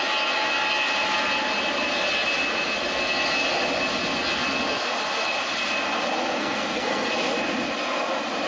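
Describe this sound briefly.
Airbus A319-112's CFM56-5B turbofan engines spooling up to takeoff thrust on the takeoff roll.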